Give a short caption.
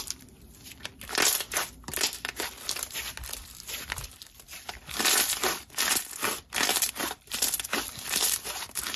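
Glossy clear slime with a little clay mixed in, squeezed and kneaded by hand, giving rapid runs of sharp bubble pops and clicks with a few short pauses.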